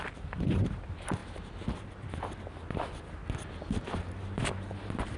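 Footsteps on a snow-covered sidewalk at a brisk walk, about two steps a second. A low steady hum comes in during the second half.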